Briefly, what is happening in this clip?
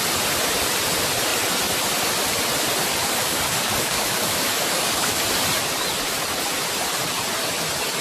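Waterfall pouring into a pool: a steady rush of falling water.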